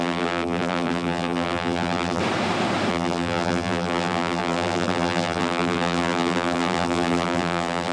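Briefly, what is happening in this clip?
Small ocean surf breaking and washing onto a sandy beach.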